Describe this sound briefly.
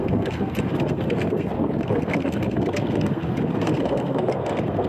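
A rickshaw rolling along a paved street, heard from on board: a steady rumble with frequent rattles and clicks from the frame and wheels.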